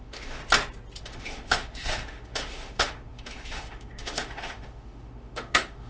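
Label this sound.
vegetable peeler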